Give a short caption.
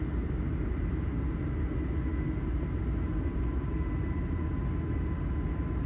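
Boeing 757-200's jet engines heard from inside the cabin over the wing.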